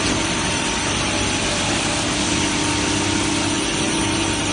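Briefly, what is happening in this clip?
Pulp-moulding shoe-tree forming machine running with a steady loud mechanical hum.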